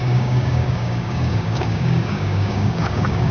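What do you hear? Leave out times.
The 2.2-litre four-cylinder engine of a 1996 Toyota Camry idling steadily.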